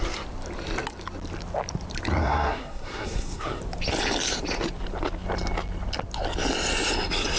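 A person eating close to the microphone: chewing and slurping shrimp seaweed soup and kimchi, with many small clicks and a longer slurp near the end.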